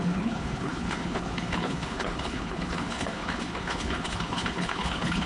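Industrial straight-stitch sewing machine stitching in short, uneven runs: a steady motor hum with rapid, irregular clicks from the needle and feed, densest through the middle. The fabric is being swung side to side by hand to sew a zigzag on a machine that only sews straight.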